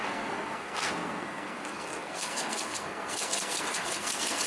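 Plastic salt shaker shaken over a bowl, the salt grains rattling inside it in fast, even shakes, several a second, that begin a little after two seconds in and carry on steadily. A single click comes about a second in.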